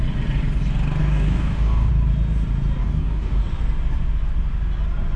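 Steady low rumble of a car moving slowly through town traffic, heard from inside the cabin, with faint street noise outside.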